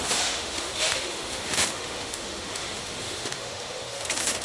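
Continuous band sealer running steadily as plastic snack bags are fed through its belts to be heat-sealed. A few short crackles of the plastic bags are heard in the first two seconds and again near the end.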